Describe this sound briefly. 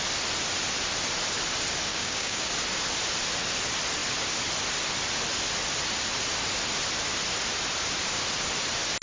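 Steady white noise: an even, unchanging hiss, brightest in the high end.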